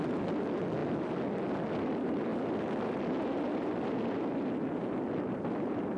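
Steady wind noise buffeting the microphone, an even rushing with no distinct events.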